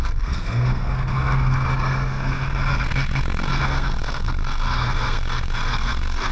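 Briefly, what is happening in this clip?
Jet ski engine running hard at speed.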